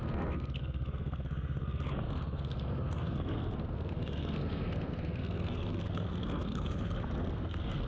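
Motorcycle engine running steadily while riding, with wind buffeting the microphone.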